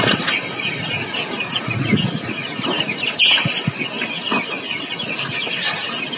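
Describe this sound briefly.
A flock of young desi chicks peeping continuously, many high calls overlapping.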